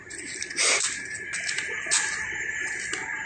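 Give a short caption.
Scattered rustles and sharp clicks over a faint steady high whine.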